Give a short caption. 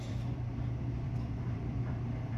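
A chef's knife slicing through a roasted pork loin on a cutting board, heard as a few short scraping strokes over a steady low background hum.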